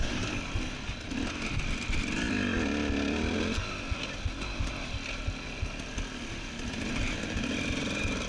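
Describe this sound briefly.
Enduro motorcycle engines running and revving.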